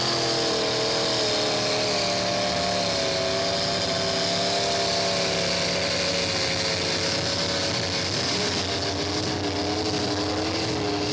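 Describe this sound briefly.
Off-road pickup truck engines running and revving while driving through mud, their pitch wavering up and down over a steady rush of noise.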